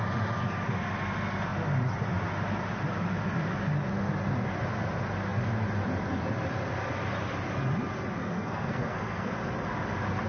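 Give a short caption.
Tub grinder running under load: its heavy diesel engine drones steadily while the rotating tub grinds wood into mulch, with a wheel loader's engine working alongside.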